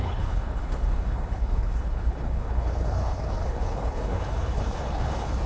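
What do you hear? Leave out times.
Steady city street traffic: vehicles passing with a continuous deep rumble and road noise.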